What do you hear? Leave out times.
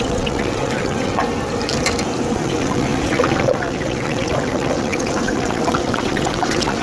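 Thin batter trickling through a perforated metal cup into hot oil in a large kadhai, the oil sizzling steadily as the strands fry, with scattered small pops.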